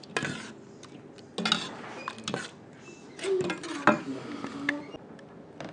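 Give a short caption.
Metal spoon stirring thick tomato jam in a stainless steel pot, with irregular clinks and scrapes of the spoon against the pot's sides and bottom.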